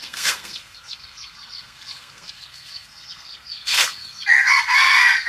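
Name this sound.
shovel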